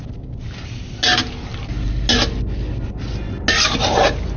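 A metal spatula stirring chicken pieces in sauce in a wide aluminium wok over a low sizzle. It knocks sharply against the pan about a second in and again a second later, and makes a longer scrape near the end.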